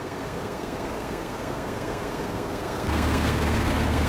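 Steady rush of wind and moving water heard from the deck of a river cruise boat under way. About three seconds in it jumps louder, with a deep steady rumble joining the hiss.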